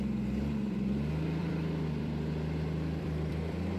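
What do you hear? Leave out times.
Jeep Wrangler YJ engine pulling the jeep slowly over rocks.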